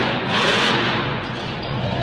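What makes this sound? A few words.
monster truck engine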